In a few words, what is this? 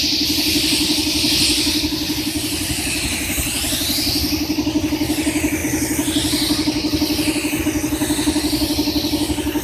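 spray gun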